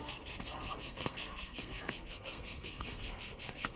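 Insects calling in a loud, even pulse of about six or seven beats a second, with faint scattered clicks underneath.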